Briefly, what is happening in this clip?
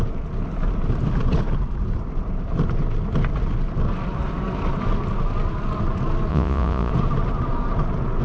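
Bicycle riding along a dirt trail: wind buffeting the microphone over the steady rumble and rattle of the tyres and bike on the rough ground.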